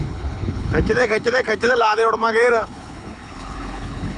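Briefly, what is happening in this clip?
Panesar self-propelled combine harvester's diesel engine running as the machine drives off, towing its header trolley.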